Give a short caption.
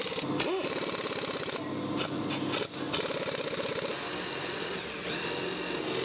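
Impact wrench running hard in a shop, driving bolts into a suspension lift bracket.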